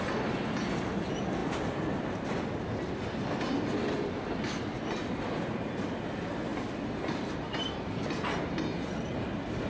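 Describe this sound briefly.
Freight train of open-top hopper cars rolling past at steady speed: a continuous rumble of steel wheels on rail, with scattered sharp clicks and clanks from the wheels and couplings.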